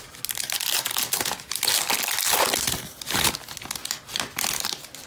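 A trading-card pack's wrapper crinkling and tearing as it is ripped open, in irregular crackles that are loudest about two and a half seconds in.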